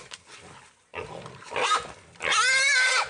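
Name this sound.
pig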